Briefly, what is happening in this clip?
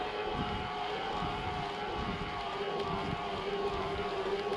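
Mountain bike rolling fast downhill on asphalt, the bike making a steady droning hum.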